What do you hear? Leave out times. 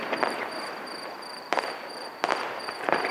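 Fireworks display: a dense, unbroken crackling of many small bursts.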